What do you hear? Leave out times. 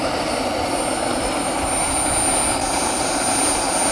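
KingTech K-80 model jet turbine.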